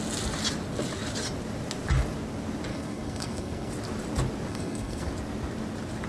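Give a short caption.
Hands working ground meat filling and a soft cooked cabbage leaf on a countertop to roll a stuffed cabbage roll: quiet squishing, patting and leaf crinkles.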